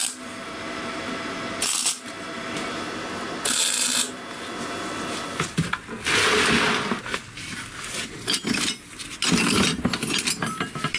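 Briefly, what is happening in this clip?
Metal parts clinking and knocking as they are handled, a few sharp clicks.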